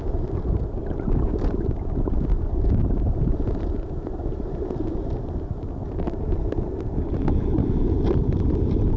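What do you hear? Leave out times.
Muffled underwater audio from a handheld camera: a steady low rumble of water moving over the microphone, with gurgling and scattered sharp clicks and splashes.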